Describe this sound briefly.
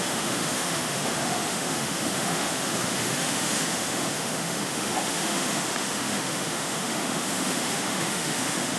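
Steady rushing of muddy flash-flood water pouring down a dry riverbed channel.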